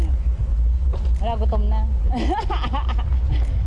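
Wind buffeting the microphone of a camera on a moving bicycle, a steady low rumble, with a person's voice in short snatches over it.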